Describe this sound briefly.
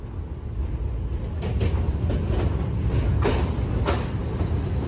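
New York City subway train of R68-type cars rolling along the track, with a steady low rumble and sharp clicks from the wheels over rail joints and switches.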